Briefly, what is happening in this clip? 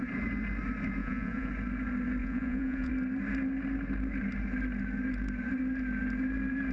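Honda S2000's 2.4-litre 16-valve four-cylinder engine running hard under racing load, heard inside the stripped, roll-caged cabin. Its pitch rises and falls as the driver works the throttle.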